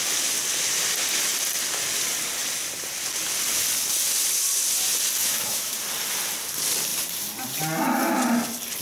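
A cow moos once, one low call lasting about a second, about seven and a half seconds in. Before it there is a steady rustle of leafy cut branches being dragged.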